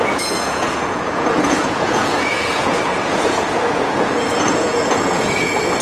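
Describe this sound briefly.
Korail Bundang Line electric multiple unit rolling slowly past on curved track: a steady rumble of wheels on rail, with high-pitched wheel squeal that comes and goes and a few sharp clicks from the rail joints.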